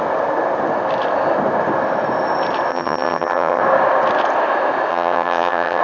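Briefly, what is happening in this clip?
A passenger train hauled by a ChS4 electric locomotive rolling past at speed: a steady rumble of the coaches' wheels.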